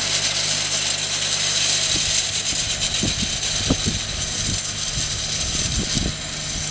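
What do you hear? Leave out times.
Bobcat compact tractor's diesel engine running steadily as it drives off along a gravel road.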